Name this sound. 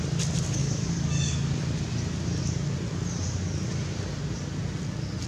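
engine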